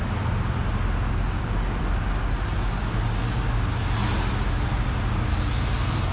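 Steady low rumble of motor traffic, unbroken throughout.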